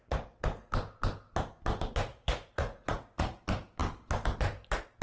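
Tap shoes striking a wooden floor in an even run of sharp taps, about three a second with some strokes doubled: toe and heel drops danced in double time with a double heel.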